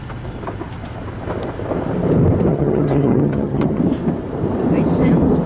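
Thunderstorm noise: a low, irregular rumble that swells about one and a half seconds in and holds.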